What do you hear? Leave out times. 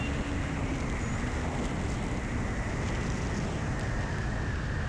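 KTM Duke 390's single-cylinder engine running at road speed, buried in loud wind rush on the microphone. The engine note holds fairly steady, shifting only a little in pitch.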